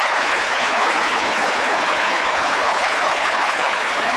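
Steady, even hiss of sea surf washing on the shore, with no distinct events.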